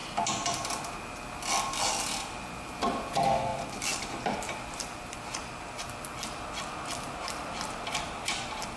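A wrench loosening the 14 mm bolts at the back of a rear brake caliper: metal scraping and rattling, a clunk about three and a half seconds in, then a run of light clicks.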